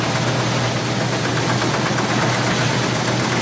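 Combine harvester running steadily while harvesting soybeans: a constant low engine hum under an even rushing machine noise.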